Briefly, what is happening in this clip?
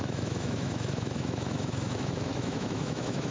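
Boeing CH-47 Chinook tandem-rotor helicopter flying low overhead and descending to land, its two rotors beating steadily.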